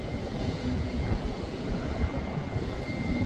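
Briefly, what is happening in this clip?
Boeing 787-9 Dreamliner's jet engines at low approach power as it flares over the runway.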